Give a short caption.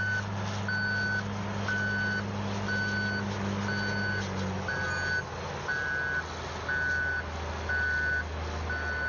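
2004 CAT 825G Series II soil compactor reversing.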